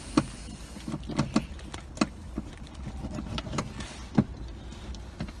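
Scattered faint clicks and light taps, about a dozen spread irregularly, from hands and a tool working on a car's centre console trim, over a faint steady low hum.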